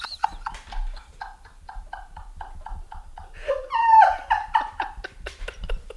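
Two men laughing hard: a long run of rapid breathy bursts, about four a second, with a higher squealing laugh about three and a half seconds in.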